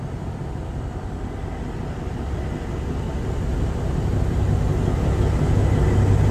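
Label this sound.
truck engine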